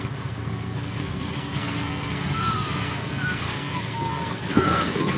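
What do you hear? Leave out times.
Carmix self-loading concrete mixer's diesel engine running steadily at idle.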